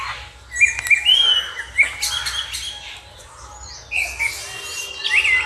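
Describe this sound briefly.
Several birds chirping and calling: many quick chirps and trills, with a few long, steady whistled notes.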